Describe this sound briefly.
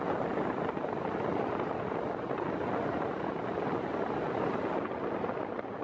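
Arno Silence Force 40 cm 126 W floor fan running at top speed, a loud, steady rush of air from its blades blowing straight at the microphone.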